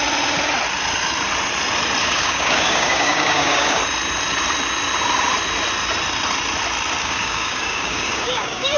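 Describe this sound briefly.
Electric motors of radio-controlled monster trucks whining.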